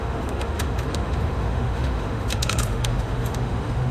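Papery husk of a whole cacao bean cracking as it is bitten and peeled off: scattered small crackling clicks, with a quick cluster of them a little past the middle.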